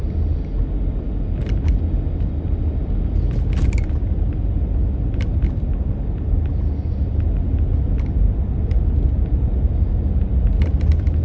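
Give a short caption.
Car driving, a steady low road-and-engine rumble, with scattered faint clicks or rattles.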